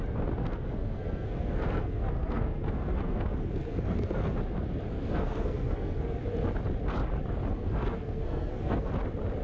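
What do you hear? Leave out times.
Loud, steady wind buffeting the microphone of a camera riding along on a moving bicycle, with a constant low hum underneath and scattered light ticks and knocks.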